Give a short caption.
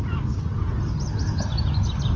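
Outdoor birdsong: small birds chirping.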